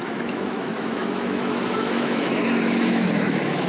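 Electric bike with front and rear hub motors running at speed: a faint steady motor hum under road and wind noise, which grows louder about three seconds in.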